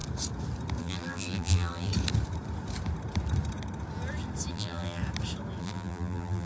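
Steady low road rumble inside a moving car's cabin, with faint voices talking quietly a couple of times and light clicks mixed in.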